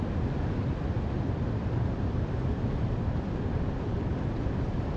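Steady low rumbling noise of wind on the microphone, even throughout with no distinct events.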